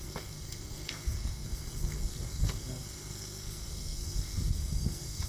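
Light crinkles and ticks of backing paper being handled and peeled as clear protective film is fitted to a bike frame, over a low, uneven rumble that swells twice.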